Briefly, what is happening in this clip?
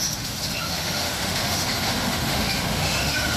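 Renault FT light tank driving, its engine running steadily under scattered high squeals and clanks from the steel tracks and running gear.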